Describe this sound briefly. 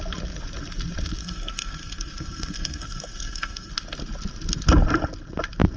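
Underwater sound picked up by a diver's camera: a faint hiss with scattered clicks and knocks.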